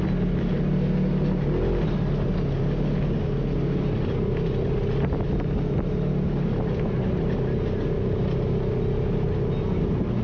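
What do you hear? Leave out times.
Side-by-side UTV engine running steadily while driving along a dirt trail.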